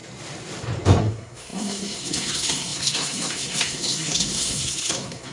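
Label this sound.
water tap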